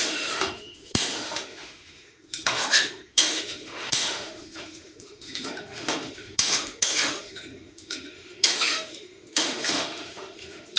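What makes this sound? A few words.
spatula on pan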